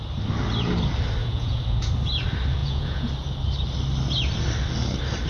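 A small bird calling short falling chirps, about four of them a second or two apart, over a steady low rumble. Under them come the muffled steps of a horse moving over a sand arena.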